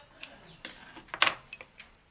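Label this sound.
scissors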